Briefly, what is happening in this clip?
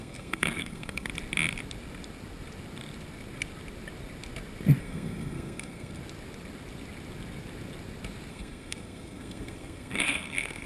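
Scuba diver's regulator exhaling bubbles underwater, heard through the camera housing.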